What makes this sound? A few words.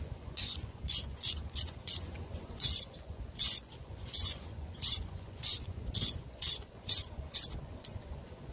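ratchet wrench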